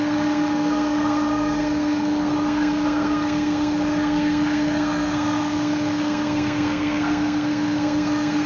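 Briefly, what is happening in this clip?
CNC router spindle running steadily while cutting grooves into a wood panel, a constant whine over the rushing noise of the dust extraction.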